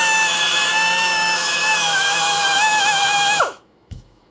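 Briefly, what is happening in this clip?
Rotary tool with a small wire brush spinning against the corroded inside of a Homelite XL922 chainsaw crankcase, scrubbing off scale.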